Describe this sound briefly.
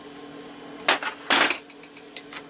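Metal tools being handled, with irregular sharp clinks and knocks.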